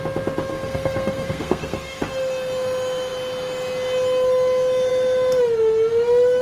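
Metabo ASR 35 ACP dust extractor's motor running with a steady whine, while its filter-cleaning solenoid rattles rapidly, banging the filters to knock the dust off. The rattle stops about two seconds in. Near the end a switch clicks and the motor's pitch dips briefly, then recovers.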